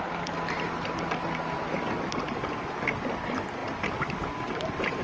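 A boat motor running steadily under a wash of wind and water noise, with a faint steady whine.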